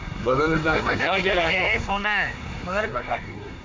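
Men talking in short bursts, with a brief pause in the middle, over a faint steady low hum.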